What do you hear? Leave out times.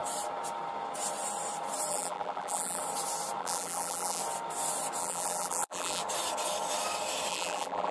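Sandpaper held by hand against a wooden vase spinning on a wood lathe: a steady rubbing hiss over the lathe's even running hum.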